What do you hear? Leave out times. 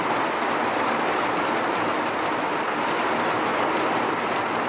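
Heavy cloudburst rain pouring down steadily, an even, unbroken hiss.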